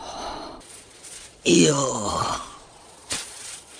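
A person's breathy exhale, then a long sigh falling in pitch, with a short click near the end.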